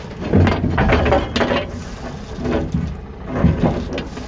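Sailboat's propeller drive running in gear and knocking and rattling irregularly, louder hits about half a second in and near the end. It is the sign of something caught on the propeller, which the owner takes for seaweed.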